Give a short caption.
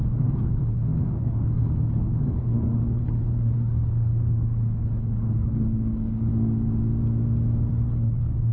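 Mercedes-AMG A35 saloon's turbocharged 2.0-litre four-cylinder engine cruising at steady revs, heard from inside the cabin over road noise.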